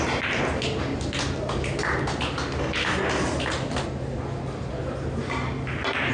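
Sharp clicks of carom billiard balls and cue, the loudest about six seconds in as the cue tip strikes the cue ball, over a steady low hum of the hall.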